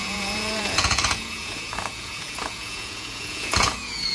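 Electric hand mixer with dough hooks running steadily through a dry, crumbly bread dough in a stainless steel bowl: a steady motor whine with a couple of louder clatters, about a second in and near the end.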